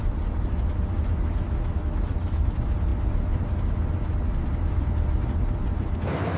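Steady low rumble of heavy industrial machinery running. Just over five and a half seconds in, the deep rumble drops away and a brighter, rushing noise takes over.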